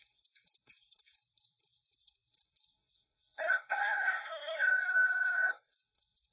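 A rooster crowing once, a single long crow of about two seconds starting a little past the middle, over a cricket chirping in an even, fast pulse of about four to five chirps a second.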